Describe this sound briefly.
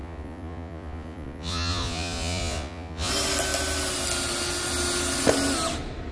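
Cordless drill/driver driving a long screw into stacked pine 2x10 boards, the motor whining in runs.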